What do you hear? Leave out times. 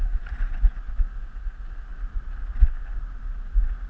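Wind rumbling on the microphone of a camera riding on a moving bicycle, with steady rolling noise from the tyres on the paved path. A few sharp knocks stand out.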